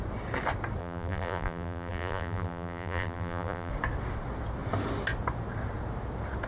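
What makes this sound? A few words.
hook knife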